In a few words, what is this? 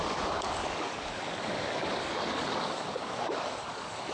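waves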